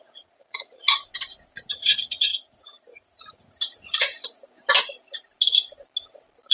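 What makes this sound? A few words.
air blow gun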